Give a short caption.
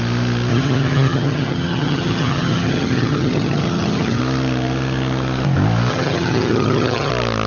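Dirt bike engine running as it is ridden through beach sand, holding a fairly steady pitch.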